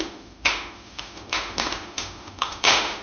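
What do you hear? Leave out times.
Pre-cut foam-paper puzzle pieces being pressed and popped out of their sheet by hand, making an irregular run of sharp snaps and crackles.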